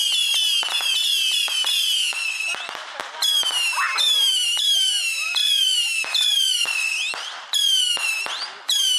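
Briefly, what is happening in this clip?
Consumer whistling fireworks going off in quick succession: shrill whistles, each falling in pitch and overlapping the next, broken by sharp bangs and pops.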